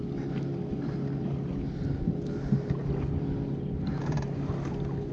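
Steady low motor hum aboard a bass boat, running evenly, with a few faint short rustles of handling over it.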